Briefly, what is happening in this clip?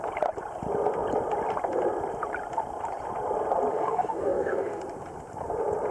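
Muffled underwater water noise picked up by a camera held under the surface.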